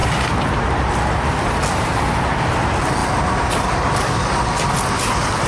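Steady rushing outdoor ambience of river and rain, with a short clatter right at the start and scattered light ticks after it.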